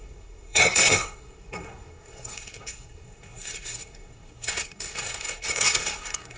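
A short clatter of kitchen utensils about half a second in. Then sheets of baking paper rustle and crinkle as they are handled over a mound of almond paste.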